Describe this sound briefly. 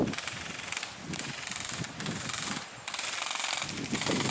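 Footsteps and rustling of grass and brush as someone pushes quickly through undergrowth.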